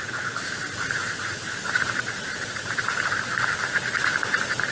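Paintbrush stirring and dabbing acrylic paint in a plastic palette well as white is mixed into black: faint, quick scratchy ticks that get busier about halfway through.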